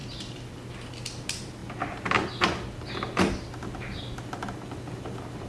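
Small hand tool clicking and tapping as little screws are driven back into the car's rear bumper corner, with a cluster of sharp clicks about one to three seconds in.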